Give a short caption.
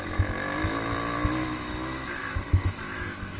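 Onboard sound of a dirt-track racing engine, revving hard up through its range and backing off again for the turns.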